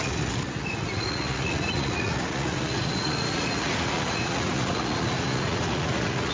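Steady street traffic, mostly motorbikes riding past close by, as a continuous low rumble with a few faint short high tones over it.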